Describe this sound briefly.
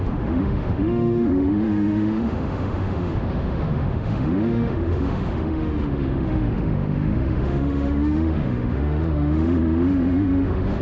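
The 2022.5 Husqvarna FC250's single-cylinder four-stroke engine is revving hard and dropping back over and over as the throttle is opened and closed and the gears are shifted. It is heard from a helmet-mounted camera.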